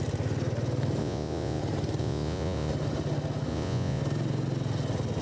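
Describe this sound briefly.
Motorcycle engine running steadily at low road speed, a constant fast-pulsing hum in slow street traffic.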